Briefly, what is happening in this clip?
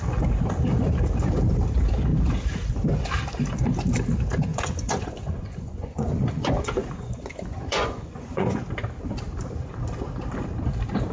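A truck driving slowly over a rough, rutted dirt trail, heard from inside the cab: a steady low rumble of engine and tyres.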